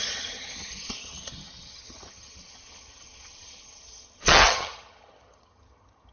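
Homemade match-head-powder banger, its plug pinned with wooden skewers: the fuse hisses with a few crackles, fading over about four seconds, then the banger goes off with one loud bang, about as loud as a D-class banger.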